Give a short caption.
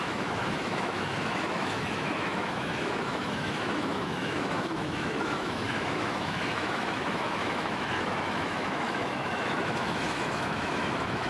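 Container wagons of a long freight train rolling past at speed: a steady noise of steel wheels on rail with a repeated clatter of wheels over the track.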